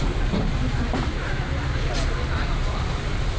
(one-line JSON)
{"title": "台北第一果菜市場, Wanhua Dist., Taipei City - Walking in the wholesale market", "date": "2017-05-06 04:00:00", "description": "Walking in the traditional market, Traffic sound, Vegetables and fruits wholesale market", "latitude": "25.02", "longitude": "121.50", "altitude": "7", "timezone": "Asia/Taipei"}